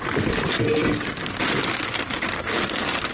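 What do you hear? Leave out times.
Polythene sheeting and plastic cloches crinkling and rustling as they are pulled out of a plastic storage box along with garden netting, with scattered clicks and knocks.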